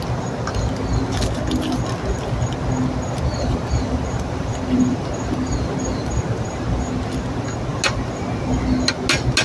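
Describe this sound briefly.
Mostly quiet.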